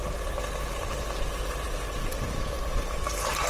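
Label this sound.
water pouring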